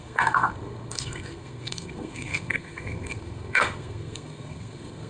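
Glossy slime being pulled from a small plastic cup and stretched by hand, making sticky squelches and clicks. There is a loud wet pop about half a second in and another just before four seconds, with lighter clicks between.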